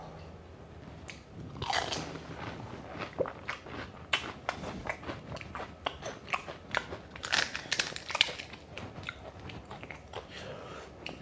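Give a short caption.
Crisp fried fuchka (pani puri) shells crunching and cracking, mixed with wet chewing while they are eaten.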